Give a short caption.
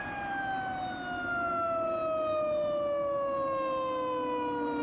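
Fire engine siren rising briefly.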